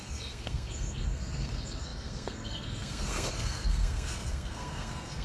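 Birds chirping and singing in short, quick phrases over a low, shifting rumble, with a brief rush of noise about three seconds in.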